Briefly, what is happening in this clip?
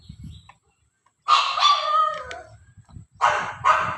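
A dog barking repeatedly, in short runs of loud barks.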